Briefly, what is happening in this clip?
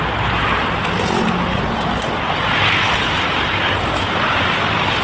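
Steady outdoor rumble and hiss.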